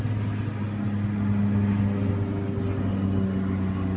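Twin-turboprop military transport plane flying low overhead, its engines giving a steady low drone that grows louder toward the end.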